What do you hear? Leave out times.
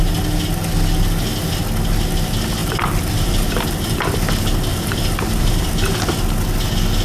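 Potter's wheel running with a steady low hum while a metal loop trimming tool scrapes leather-hard clay from the foot of the pot, with a few light clicks of the tool.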